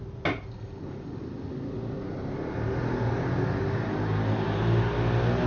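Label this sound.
vehicle engine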